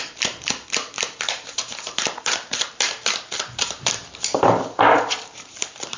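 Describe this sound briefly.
A Winter Waite tarot deck being shuffled by hand.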